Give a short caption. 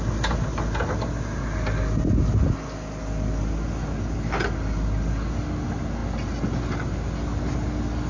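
JCB backhoe loader's diesel engine running steadily.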